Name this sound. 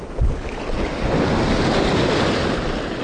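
sea waves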